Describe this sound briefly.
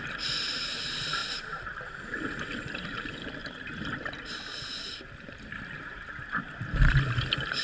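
Scuba diver breathing through a regulator, heard underwater.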